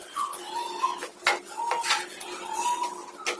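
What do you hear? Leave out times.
Metal spoon scraping and knocking against a nonstick pan, stirring sugar into grated carrots for carrot halwa.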